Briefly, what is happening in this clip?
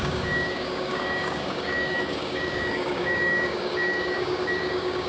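Heavy construction machine working debris: its reversing alarm beeps over and over over the steady running engine.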